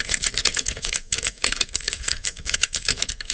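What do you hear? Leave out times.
Fast typing on a computer keyboard.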